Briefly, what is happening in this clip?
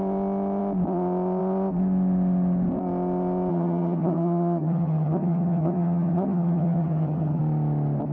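2009 Kawasaki ZX-10R's 1000cc inline-four with a full aftermarket exhaust, running at steady revs with a few brief dips.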